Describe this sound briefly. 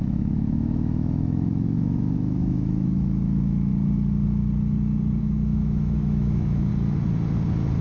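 Harley-Davidson touring motorcycle's V-twin engine pulling along a winding road, with wind rushing over the microphone.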